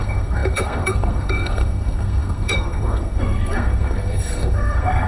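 Metal spoon and fork clinking against ceramic soup bowls a few times, sharp clinks with a short ring. Near the end a cat starts to meow.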